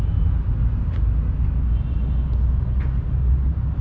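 Wind buffeting the microphone in an open yard: a steady, uneven low rumble with no engine note, with a few faint clicks.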